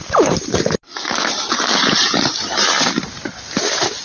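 A puppy gives one short whine that falls in pitch amid rustling hay. After a break, dry hay rustles and crackles steadily as sheep pull and chew hay at a wooden feeder.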